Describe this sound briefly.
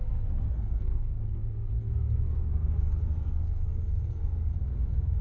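Heavy diesel engine of a Komatsu 405 dump truck running under load, heard from inside the cab while driving, with a steady deep rumble. The engine note slowly rises and falls as the engine speed changes.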